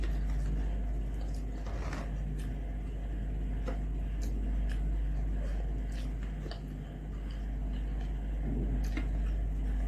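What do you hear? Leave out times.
Close-up eating sounds.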